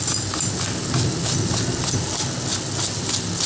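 Cardboard spice carton shaken and tapped over a frying pan as masala powder is poured in, giving light clicks about three a second over a low steady hum.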